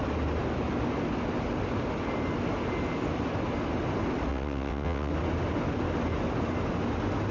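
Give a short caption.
Steady rumbling outdoor noise, even throughout, with no distinct events.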